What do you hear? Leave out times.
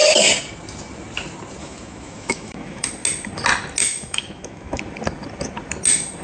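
A small spoon crushing a pickled plum (umeboshi) in a glass tumbler, with scattered clicks and taps of the spoon on the glass and soft squishing.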